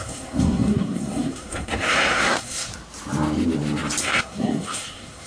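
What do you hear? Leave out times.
A German shorthaired pointer and a dachshund puppy play-fighting.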